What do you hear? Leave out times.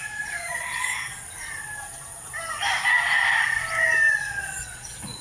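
Native chickens in a backyard flock clucking and crowing, one call after another.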